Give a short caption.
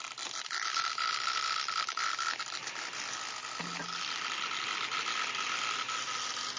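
Glass marbles rolling down a wet plastic rain gutter and clacking against each other and against the marbles in the tray below, a dense run of irregular clicks over the steady rush of running and splashing water.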